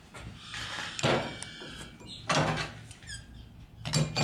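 Blacksmith's tongs handling a steel billet at the forge mouth: a sharp metal clank about a second in, then a few more clinks and scrapes near the end as the billet is set on the firebrick.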